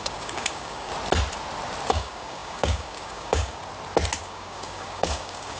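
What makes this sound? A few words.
axe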